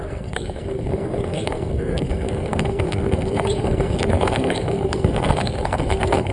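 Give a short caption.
Mountain bike descending a dirt forest singletrack.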